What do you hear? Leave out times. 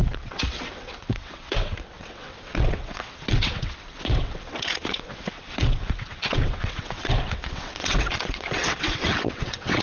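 Hatchet chopping a split of dry cedar propped against a stump, knocking off kindling.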